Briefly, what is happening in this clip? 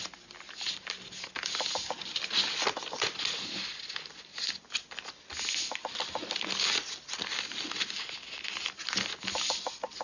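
A sheet of coloured A4 paper rustling and crackling as it is folded by hand and the creases are pressed flat against a tabletop, in short, uneven bursts.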